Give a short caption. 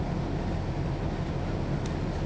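The Cummins ISL9 diesel engine of a NABI 40-SFW transit bus, heard from inside the cabin, running at a steady speed as a low drone over general ride noise.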